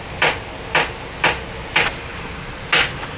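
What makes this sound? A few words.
clicks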